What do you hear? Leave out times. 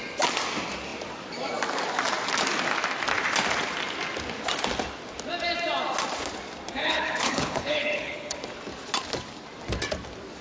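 Badminton rally.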